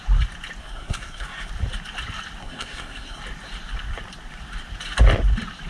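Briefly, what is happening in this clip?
Wind and water noise aboard a small boat at sea, broken by about half a dozen irregular low thumps.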